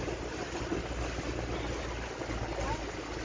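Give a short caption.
Motorized outrigger boat (bangka) under way: the engine running steadily at cruising speed, with water rushing past the hull.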